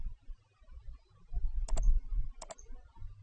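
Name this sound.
computer mouse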